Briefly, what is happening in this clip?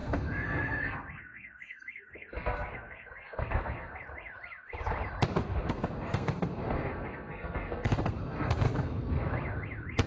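Fireworks display: aerial shells bursting overhead, loud sharp bangs in quick succession over continuous crackling, with a few short lulls.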